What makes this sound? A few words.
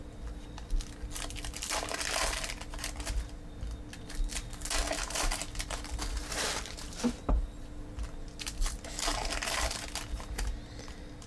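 foil wrapper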